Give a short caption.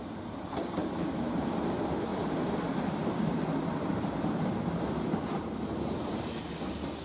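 Railhead treatment train passing, hauled by a DRS Class 37 diesel locomotive with its English Electric V12 engine.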